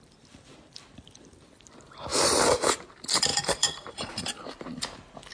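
Close-miked eating of rice vermicelli noodle soup. About one and a half seconds in there is a loud slurp lasting most of a second, followed by wet chewing and sharp mouth clicks that fade to softer chewing.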